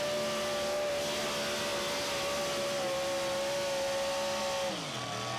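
Super stock 4x4 pull truck's big-block V8 running flat out at a steady high pitch while dragging the weight sled. About four and a half seconds in, the engine note falls sharply as it comes off the throttle.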